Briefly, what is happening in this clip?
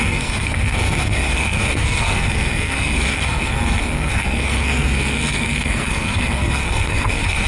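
Steady rush of water and wind at the bow of a moving boat as it cuts through the sea, with a low rumble underneath and a few faint ticks.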